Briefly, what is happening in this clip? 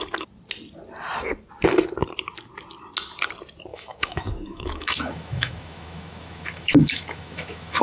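Close-miked eating sounds.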